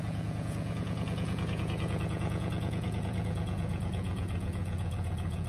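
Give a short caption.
1986 Ford F-150 engine idling steadily, just brought back to life after sitting for 15 years and running on old gas; it doesn't sound too bad.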